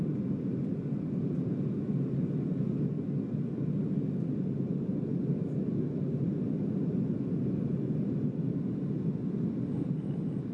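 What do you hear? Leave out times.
Steady low drone of a Boeing 737's turbofan engines and the airflow past the fuselage, heard inside the passenger cabin during the climb after takeoff.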